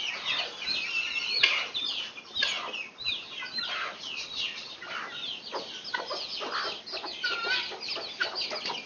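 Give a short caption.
A brood of helmeted guineafowl keets peeping constantly in short, high calls, with domestic hens clucking among them as the flock feeds.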